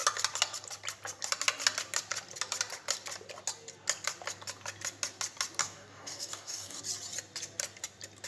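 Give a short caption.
Raw eggs being beaten briskly in a metal bowl with a metal utensil.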